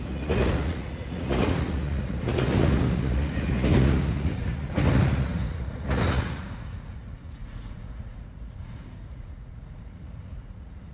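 Wheels of a CSX intermodal freight train banging over a railroad diamond crossing, about one loud strike a second. The bangs stop about six and a half seconds in as the last cars clear, leaving a low rumble.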